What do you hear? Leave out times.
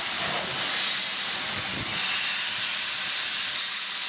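Southern Railway U class 2-6-0 steam locomotive 31806 hissing steadily, with steam blowing from around its cylinders as it moves slowly off.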